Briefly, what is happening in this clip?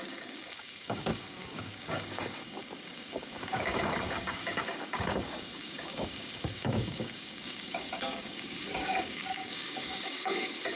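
Diced vegetables sizzling steadily in a cast-iron pan on a camp stove, with a wooden spatula scraping and knocking against the pan as they are stirred. In the later part, sharp taps of a knife cutting through onto a plastic cutting board.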